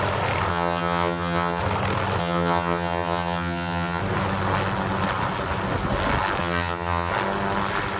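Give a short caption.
MD 500 helicopter approaching and landing: a steady low rotor beat and a turbine whine that grow louder as it closes in, the whine sliding down in pitch.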